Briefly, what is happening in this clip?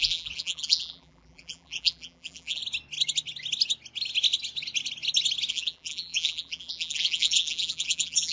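A group of European goldfinches chattering in a dense run of rapid, high twittering calls, the kind known as 'batbata', broken by a few short pauses.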